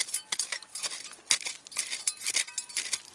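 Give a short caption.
Small hand hoe chopping and scraping into dry, stony soil.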